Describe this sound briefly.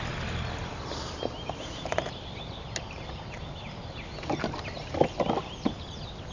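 Liquid spray mix poured from a bucket into the plastic tank of a battery backpack sprayer.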